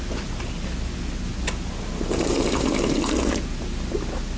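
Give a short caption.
Mukbang eating sounds: light clicks of chopsticks against dishes and soft chewing.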